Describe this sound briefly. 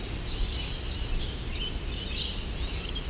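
Small birds chirping over steady outdoor background noise.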